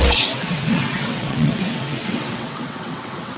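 Eggs being cracked and separated by hand over a glass bowl. A couple of sharp taps of shell come near the start, then faint small sounds of shell and egg handling.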